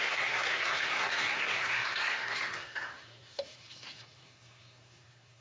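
Audience applauding, fading out about two and a half seconds in, followed by one sharp click.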